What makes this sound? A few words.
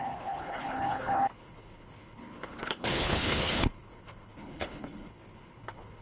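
faucet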